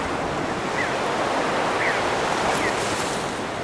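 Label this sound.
sea waves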